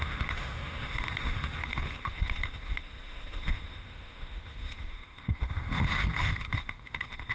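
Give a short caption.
Downhill mountain bike ridden fast down a rough dirt trail.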